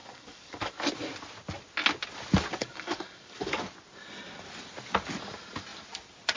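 Irregular footsteps and scuffs on the rocky floor of a lava-tube cave, with scattered knocks, the loudest about two and a half seconds in.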